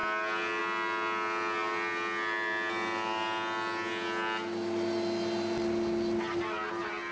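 Combination machine's surfacer running, its cutter block planing a bowed and twisted oak board flat: a loud whine with many overtones while the board passes over the cutters for about four and a half seconds, dropping back to the motor's steady hum, then cutting again near the end.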